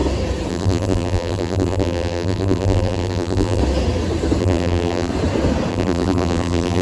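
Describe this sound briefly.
Freight train cars rolling past at close range: a steady rumble with the clatter of steel wheels on the rails.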